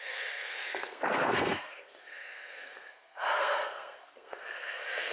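A person breathing in and out close to the microphone: several unvoiced breaths, the strongest about a second in.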